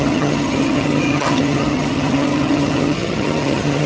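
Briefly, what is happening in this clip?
A steady machine hum with one low, even tone.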